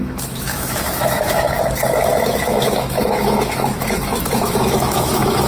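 Electrolux countertop water purifier dispensing a stream of water into a plastic cup, starting just after a cat presses its button, over a low steady hum. The pour rises in pitch as the cup fills.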